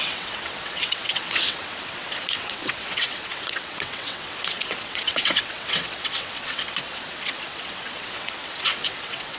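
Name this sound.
fishing tackle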